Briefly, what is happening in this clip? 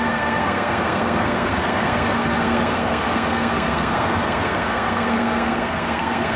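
Train moving away: a steady hum with several held tones over rolling noise, fading slowly.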